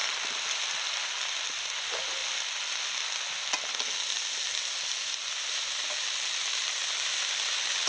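Freshly washed pumpkin stems, leaves and aubergine sizzling in hot oil in a wok, a loud steady hiss of wet vegetables frying, with a few faint ticks.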